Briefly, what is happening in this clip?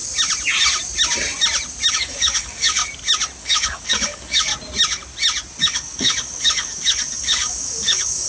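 Black-hooded oriole nestlings begging at the nest.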